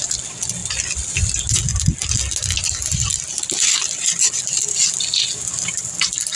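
Fish grilling over an open fire, with irregular sharp crackles and pops from the fire.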